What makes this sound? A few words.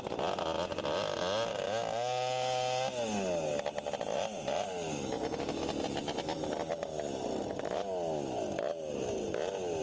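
motorcycle engine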